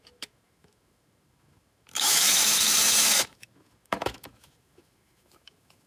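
Small power drill run in one short burst of just over a second, drilling out the clips that hold the window glass in a die-cast toy car body. A few faint clicks of handling follow.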